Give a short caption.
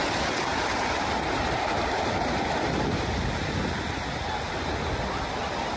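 Surf on a flat sandy beach.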